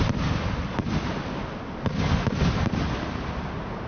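Aerial firework shells bursting: about six sharp bangs in the first three seconds over a continuous crackle, thinning out and fading near the end.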